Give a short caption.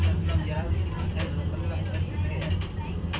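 Tram running, heard from inside the car.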